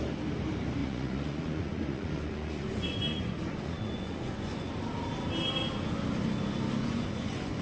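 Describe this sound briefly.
Steady roadside traffic noise: the running engines and tyres of passing road vehicles, including heavy ones such as buses, as a continuous low rumble.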